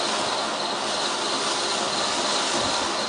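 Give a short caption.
Ground fountain firework hissing steadily as it sprays sparks.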